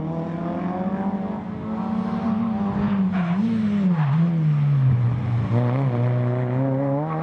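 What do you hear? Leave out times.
Rallycross hatchback race cars' engines revving hard, their pitch climbing and dropping over and over as the drivers go through the gears and lift off.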